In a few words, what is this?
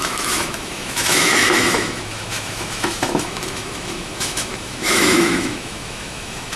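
breathing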